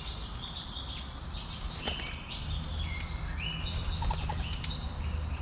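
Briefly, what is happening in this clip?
Small birds chirping throughout.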